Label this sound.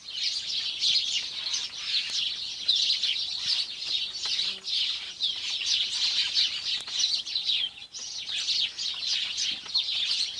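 birds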